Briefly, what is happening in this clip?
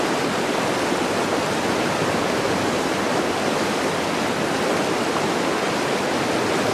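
Steady rushing of a fast-flowing river over its gravel bed, an even wash of water noise that does not change.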